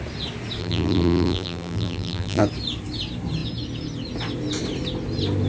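Young chicks peeping in a brooder: a steady run of short, high, falling peeps, about three or four a second. A brief lower-pitched call sounds about a second in.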